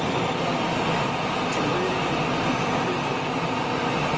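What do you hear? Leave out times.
Airbus A319's CFM56 jet engines idling as it taxis in, heard through glass as a steady muffled rumble with a faint high whine early on.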